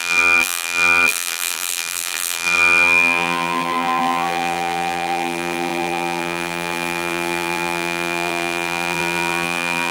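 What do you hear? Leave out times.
CNC lathe whining steadily while machining a plastic part, broken by two stretches of hissing noise bursts.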